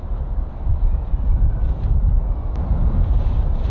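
Wind rumbling on the microphone throughout, then right at the end one sharp click of a Wilson FG Tour V6 forged iron striking the golf ball and turf.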